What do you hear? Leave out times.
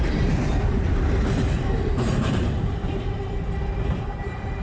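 Double-stack intermodal train's container-laden well cars rolling past at close range.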